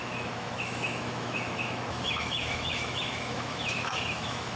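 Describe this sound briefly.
Small birds chirping in repeated rapid chattering trills, with a few sharp clicks from steel pipe clamps being adjusted and tightened.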